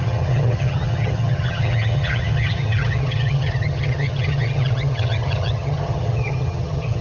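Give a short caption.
Outdoor ambience: a low rumble that swells and fades.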